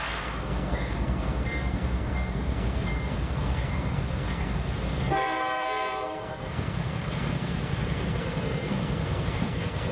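A CSX freight train's cars rolling past with a steady heavy rumble and a regular wheel click about every 0.7 seconds. About five seconds in, a train horn sounds a short chord for just over a second.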